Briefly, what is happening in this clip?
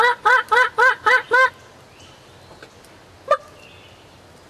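Wild turkey yelping.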